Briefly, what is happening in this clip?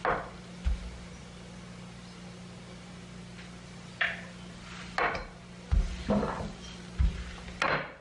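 A rolling pin with wooden handles rolling out bread dough on a granite countertop.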